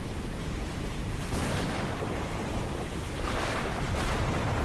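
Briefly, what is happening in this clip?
Heavy rain with thunder.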